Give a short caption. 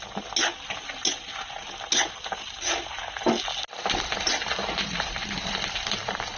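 Hibiscus flowers and leaves frying in foaming oil in a black iron wok.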